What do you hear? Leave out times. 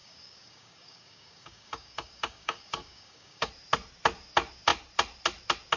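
Hammer blows on bamboo, nailing strips onto a gate post.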